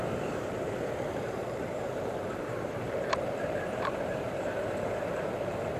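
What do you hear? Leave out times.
Steady rushing road and traffic noise while riding an electric scooter through city traffic.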